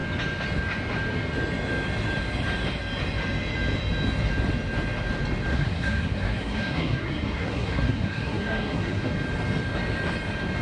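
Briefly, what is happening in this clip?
Freight train of empty intermodal well cars rolling past: a steady rumble and clatter of steel wheels on rail, with a steady high-pitched squeal running through it.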